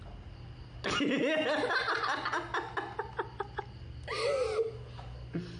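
Hearty laughter breaks out about a second in, a run of quick 'ha-ha' pulses that slows and fades, followed by one more short laughing sound. A steady low hum sits underneath.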